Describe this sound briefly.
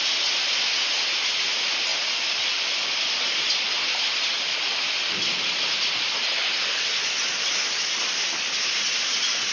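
Hailstorm: hail and heavy rain pelting down in a dense, steady, loud hiss, with a couple of faint low thuds.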